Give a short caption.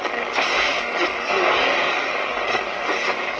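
Schaub-Lorenz Goldy 58 tube radio's loudspeaker giving shortwave static, hiss and crackle that swells and fades as the dial is tuned slowly across a band with little reception.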